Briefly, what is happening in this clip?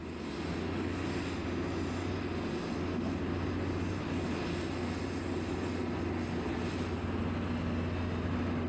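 Heavy diesel engines of crawler excavators and articulated dump trucks running steadily under load while soil is loaded.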